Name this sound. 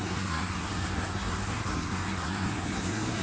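ATV engine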